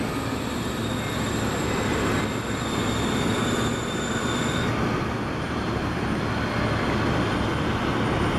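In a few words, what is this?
fire truck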